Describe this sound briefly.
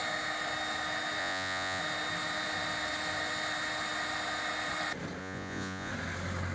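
Electric hot air gun running steadily, its fan whirring as it blows hot air to melt a plastic stick for welding a crack in a plastic tub.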